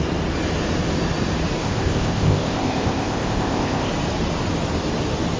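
Steady factory background noise: an even rush of air with a faint low hum, unchanging and with no distinct events.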